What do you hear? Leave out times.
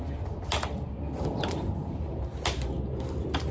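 Irregular sharp clicks and taps, a few of them much louder, over a steady low rumble.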